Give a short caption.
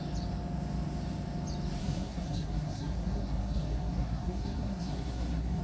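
Outdoor background ambience.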